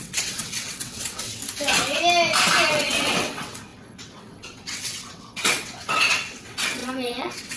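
Cutlery and dishes clinking and scraping in short, irregular clicks, with a brief high voice about two and a half seconds in and short bits of voice again near the end.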